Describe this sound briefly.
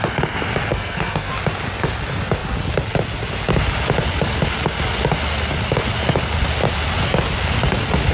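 Aerial fireworks display: many shell bursts and pops in quick succession, overlapping one another, over a steady low rumble.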